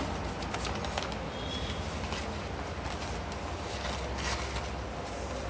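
Soft rustling and a few scattered crinkles and taps as yarn skeins are handled and pushed into a cloth tote bag, over a steady low hum.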